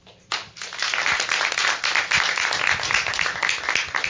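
A studio audience applauding, the clapping starting about half a second in.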